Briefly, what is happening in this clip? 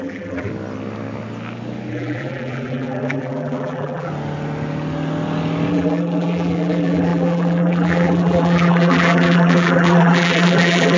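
Kitfox light aircraft's Rotax 912ULS flat-four engine and propeller at full takeoff power.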